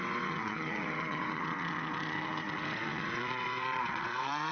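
Snowmobile engine running steadily, then revving up sharply in the last second.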